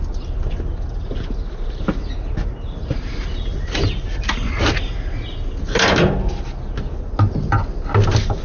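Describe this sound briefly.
Irregular metal clinks, knocks and scrapes of tools and engine parts being handled during an engine teardown, over a low steady background noise.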